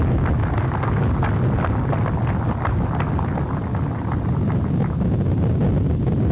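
Wind buffeting the microphone: a loud, steady low rumble that sets in suddenly, with scattered short sharp ticks over it.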